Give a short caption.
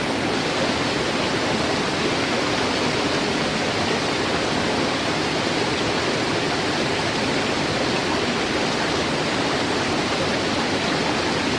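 Shallow moorland stream running over rocks and stones: a steady rush of water.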